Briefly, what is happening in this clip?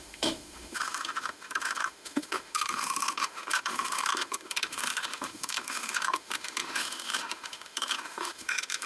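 Torx screws being undone from an oscilloscope's sheet-metal top cover, with many small metallic clicks and clinks of the driver and of loose screws set down on the cover.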